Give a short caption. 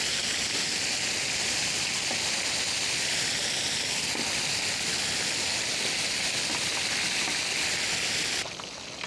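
Karimeen (pearl spot) fish deep-frying in hot oil.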